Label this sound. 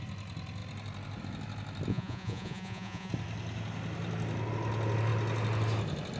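engine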